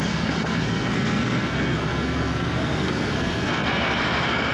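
Toyota Land Cruiser 79's V8 engine droning steadily under road noise while driving. A brighter hiss of tyres and wind joins about three and a half seconds in.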